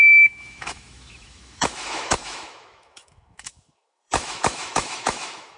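A shot timer beeps once, then a handgun fires two quick shots about two seconds in. A couple of faint clicks from a slide-lock reload follow, then four more shots in quick succession. This is a timed six-shot string.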